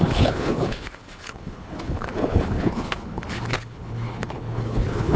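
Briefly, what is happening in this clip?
Someone climbing into the back seat of a car through an open rear door: clicks, scrapes and rustling of clothing against seat fabric.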